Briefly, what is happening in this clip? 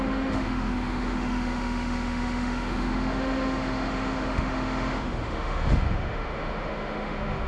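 A heavy-equipment diesel engine running steadily at idle, its note lifting briefly a few times.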